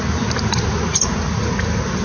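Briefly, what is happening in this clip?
Newborn macaque squeaking at a high pitch.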